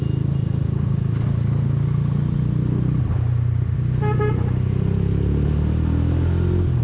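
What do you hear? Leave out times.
Mahindra Mojo's single-cylinder engine running steadily while riding in traffic, its pitch shifting with the throttle, over wind and road noise.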